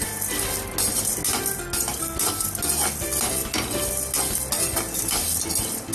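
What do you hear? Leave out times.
A perforated steel ladle scraping and clicking against a kadai as whole spices are stirred and dry-roasted without oil, with many short scrapes and clicks throughout.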